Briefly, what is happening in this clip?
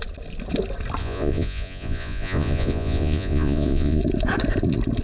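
Water sloshing and gurgling around a camera held underwater while snorkelling, with a steady low rumble and scattered clicks.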